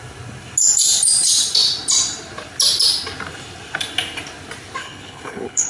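Baby monkey giving shrill, high-pitched squeals in quick repeated bursts while being handled in its carrier, a first bout about half a second in and a second bout near the end.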